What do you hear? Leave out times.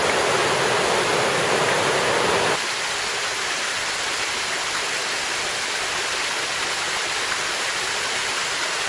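Mountain creek water rushing steadily over rocks and small cascades, running full with early-summer snowmelt.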